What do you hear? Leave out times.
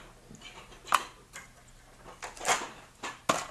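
A table knife scraping margarine out of a plastic tub and tapping against it: a run of irregular short scrapes and clicks.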